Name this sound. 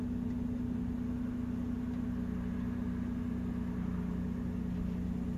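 motor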